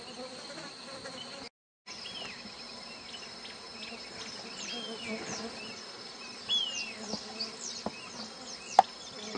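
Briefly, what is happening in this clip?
Rainforest clearing ambience.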